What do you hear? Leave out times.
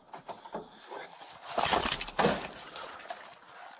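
Close rustling and scraping of uniform and gear against a body-worn camera's microphone as the officer moves, with a few sharp knocks.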